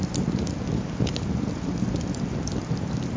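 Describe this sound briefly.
Open wood campfire burning, crackling and popping. Sharp pops come at irregular intervals over a steady low rumble.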